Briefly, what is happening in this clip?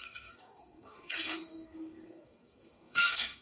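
Steel spoon clinking and tapping against a stainless steel mixing bowl as spices are tipped onto chicken: about five separate clinks.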